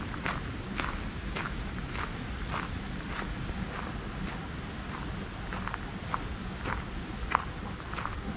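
Footsteps walking at an even pace on a gravel path, about two steps a second, over a steady low rushing noise.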